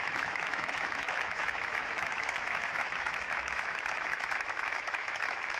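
A large crowd applauding, a dense, steady clatter of many hands clapping that holds without a break.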